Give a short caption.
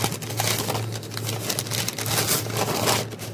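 Packing paper crinkling and rustling as purchases are unwrapped and handled, with bursts of tearing and small knocks.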